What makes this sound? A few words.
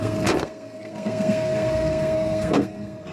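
forklift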